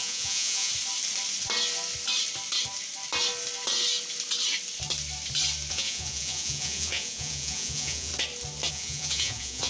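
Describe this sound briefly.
Chili slices, onion, ginger and whole spices frying in hot oil in a wide metal pan, with a steady sizzle. A metal spatula scrapes and taps against the pan as they are stirred.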